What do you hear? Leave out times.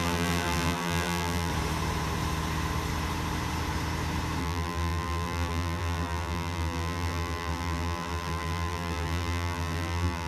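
Cat 374 excavator's diesel engine running steadily under hydraulic load, with a steady hydraulic whine.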